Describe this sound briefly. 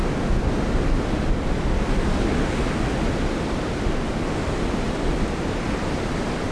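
Ocean surf breaking and washing up the beach: a steady rushing.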